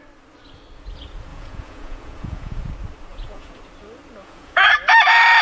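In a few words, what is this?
rooster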